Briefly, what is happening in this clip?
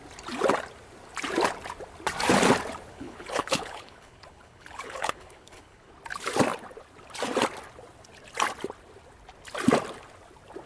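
Small lake waves lapping against rocks.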